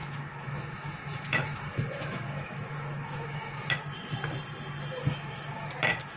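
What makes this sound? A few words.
bangles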